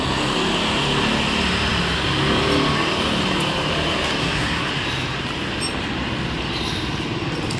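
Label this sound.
vehicle engine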